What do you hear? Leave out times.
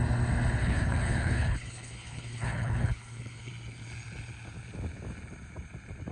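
Sky Express ATR 72-600's twin Pratt & Whitney PW127M turboprops running, a steady low propeller hum under engine noise.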